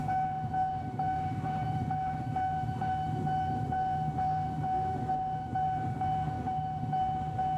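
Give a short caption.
A railroad level-crossing warning signal sounds one steady high tone over a continuous low rumble.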